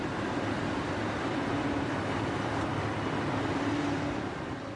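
Cat 349 hydraulic excavator's diesel engine running under load as it dumps soil into a dump truck and swings back, a steady mechanical drone with a pitched hum coming up twice. It fades out at the very end.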